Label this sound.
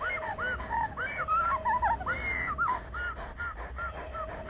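woman crying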